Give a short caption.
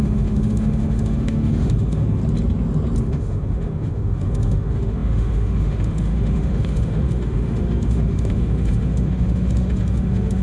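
Steady low rumble of a vehicle's engine and tyres while it is being driven.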